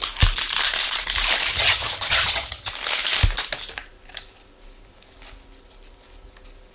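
Foil wrapper of a Panini Prizm trading card pack crinkling and tearing as it is opened, for about four seconds, with two soft thuds in it. After that only faint clicks of the cards being handled.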